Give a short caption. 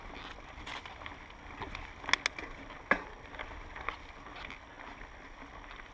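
Mountain bike riding down dirt singletrack: tyres on leaves and dirt with scattered sharp clicks and rattles from the bike.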